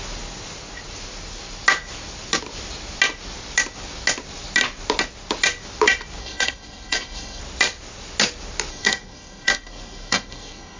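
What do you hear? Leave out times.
A wooden stick rapping on hollow plastic building blocks.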